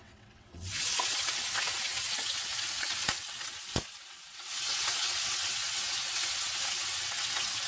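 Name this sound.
frying onion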